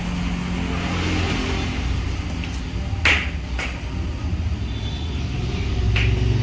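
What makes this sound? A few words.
vehicle engine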